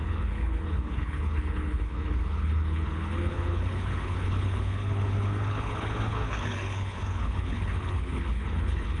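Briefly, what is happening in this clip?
Street stock Camaro's V8 engine at racing speed, heard from inside the car.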